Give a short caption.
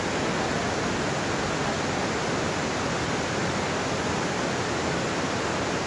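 Steady rush of a waterfall, with the creek running over rocky rapids below it.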